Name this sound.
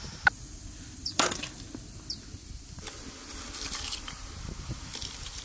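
chopping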